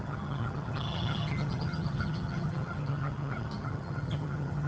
Mouth of the White River, W. Hanson St. near Thompson St., Whitehall, MI, USA - Saturday Serenade
A large variety of waterfowl and songbirds call to each other. A family passes by, including two children with scooters, headed to one of the many nearby parks. To the west, across White Lake, Montague's fire siren sounds to mark 12 noon. Stereo and shotgun mics (Audio-Technica, AT-822 & DAK UEM-83R), recorded via Sony MDs (MZ-NF810 & MZ-R700, pre-amps) and Tascam DR-60DmkII.
30 April, 11:55